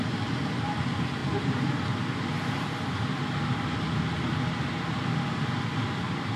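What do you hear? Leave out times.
Steady background rumble and hiss with a faint hum, unchanging in level.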